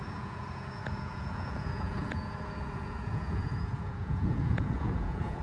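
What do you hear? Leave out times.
The diesel engine of a John Deere 250G LC crawler excavator running at a steady idle.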